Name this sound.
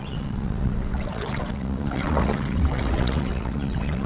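engine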